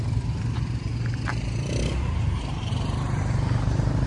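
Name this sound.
engine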